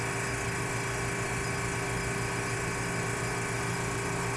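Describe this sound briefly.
GE Monitor Top DR-1 refrigerator's sealed compressor running in its top-mounted motor dome, a steady even hum. It is freshly charged with refrigerant and cooling the cabinet.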